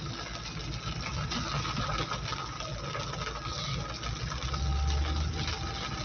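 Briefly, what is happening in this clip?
Onions, peppers and tomato paste sizzling as they sauté in a granite-coated wok, with a wooden spatula stirring and scraping against the pan and tapping it now and then. The frying is a steady, noisy hiss.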